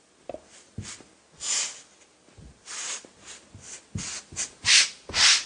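Kinetic sand being pressed and smoothed by hand inside a metal cake ring: soft rustling scrapes and a few dull pats, then a run of louder sweeping swishes near the end as the sand's surface is smoothed flat.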